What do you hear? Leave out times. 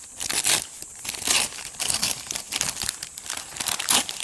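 Paper bag of McDonald's Shake Shake Fries crinkling and tearing as it is handled and opened.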